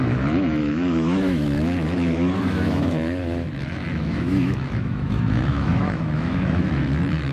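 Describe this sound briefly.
Motocross bikes racing past on a dirt track, their engines revving up and down over and over as the riders work the throttle, with several engines overlapping.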